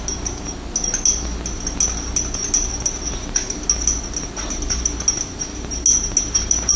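A spoon stirring water in a drinking glass, clinking against the glass in irregular runs of light taps, each with a short high ring.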